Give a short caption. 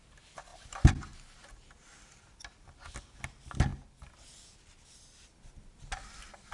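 LEGO plastic bricks being handled and pressed together: irregular sharp clicks and snaps, a dozen or so spread unevenly, with a few louder snaps as pieces seat onto the studs.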